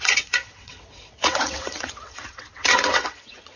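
Plastic gold-panning classifier sieves and gear being set down by a flexible plastic tub standing in shallow creek water: a few sharp knocks and clatters, the last a quick run of rattles.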